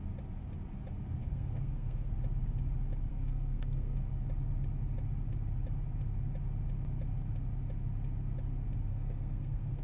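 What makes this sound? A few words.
traffic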